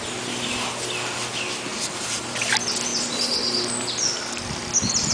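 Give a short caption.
Songbirds chirping.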